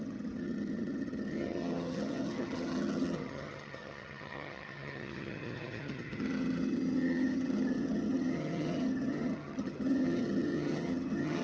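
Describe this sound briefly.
Husqvarna TC 300 dirt bike engine revving up and down as it is ridden, the pitch rising and falling over and over.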